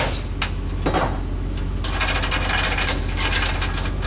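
Excavator's diesel engine running steadily under load, with two sharp knocks about a second apart near the start, then scraping and rattling as the chained truck is lifted.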